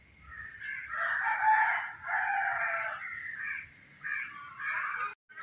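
A rooster crowing once, a long call of about two seconds starting about half a second in, followed by a few shorter, fainter calls.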